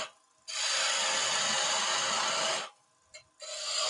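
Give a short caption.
Bowl gouge cutting a spinning wooden spindle on a lathe, roughing off waste from a tool handle.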